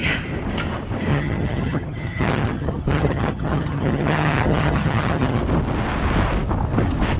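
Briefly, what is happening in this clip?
On-board sound of a mountain bike descending a dirt trail at race speed. Wind buffets the microphone over the rumble of tyres on the dirt, with rattling and knocks as the bike hits bumps.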